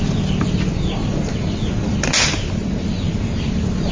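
One sharp knock of a plastic crate lid being put down, about two seconds in, with faint bird chirps in the background.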